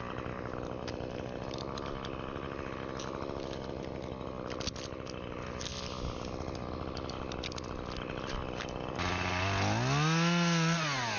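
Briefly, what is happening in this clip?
Gas chainsaw idling steadily.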